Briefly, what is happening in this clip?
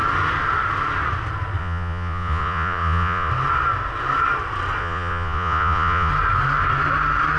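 Snowmobile engine and track running at speed, heard from on the sled, the engine pitch rising and falling with the throttle.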